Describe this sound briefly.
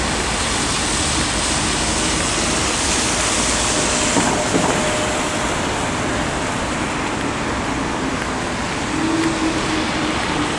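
Road traffic passing on wet pavement, with tyre hiss.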